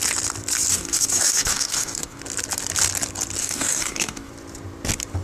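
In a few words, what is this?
foil wrapper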